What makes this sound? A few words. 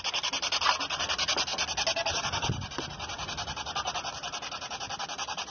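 spirit box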